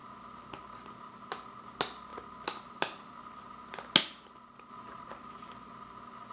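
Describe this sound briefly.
Sharp plastic clicks from a Blu-ray case's centre hub and tray as a disc is pressed and pried free: about eight clicks.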